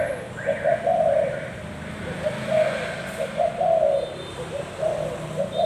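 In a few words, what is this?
spotted dove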